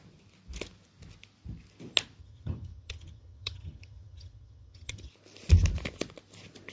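Fingers picking and tearing at the sticker seal of a small cardboard blind box, which won't come open. Scattered clicks, crinkles and short tearing sounds, with a louder thump and rustle about five and a half seconds in.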